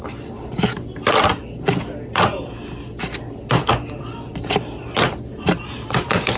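Plastic slime containers and a plastic box being handled and set down on a tabletop: a string of irregular clicks and knocks.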